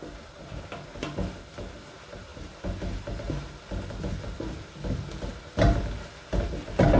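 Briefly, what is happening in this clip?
Wooden spatula stirring turkey mince and onions in a frying pan, knocking softly against the pan over a faint sizzle.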